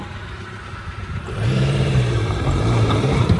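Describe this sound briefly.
Maruti Suzuki Gypsy King's four-cylinder petrol engine running low.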